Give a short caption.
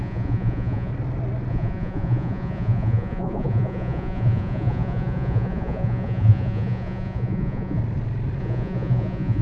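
A motor vehicle's engine running steadily, a constant low drone with no change in pitch.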